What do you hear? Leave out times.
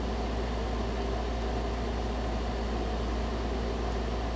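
Steady mechanical hum with a deep rumble underneath, unchanging throughout.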